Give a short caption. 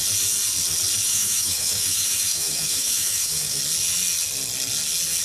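Clockwork wind-up toys running: a steady mechanical whirring and clattering of their spring-driven gears as they walk and wave.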